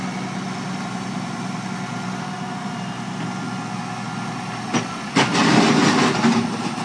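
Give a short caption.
Tractor engine running steadily.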